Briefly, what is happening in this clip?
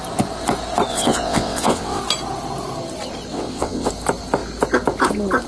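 Cleaver chopping on a thick round wooden chopping block.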